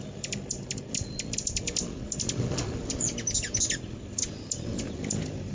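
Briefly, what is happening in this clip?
Hummingbirds giving rapid, sharp, high chip notes and short squeaky twitters, in several bursts with brief breaks between them.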